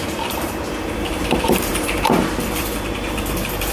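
A few sharp plastic clicks and knocks as a mains plug is pushed into a power inverter's socket, three in all, the last and loudest about two and a quarter seconds in.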